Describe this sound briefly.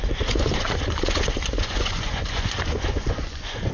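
Wind buffeting and tyre rumble on a helmet- or bike-mounted action camera during a fast mountain-bike descent on dirt singletrack. A steady run of clacks and rattles comes from the chain and suspension as the bike crosses roots and bumps.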